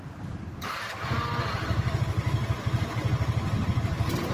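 Rusi Rapid 150 scooter engine starting up about a second in, then idling with a steady low pulse.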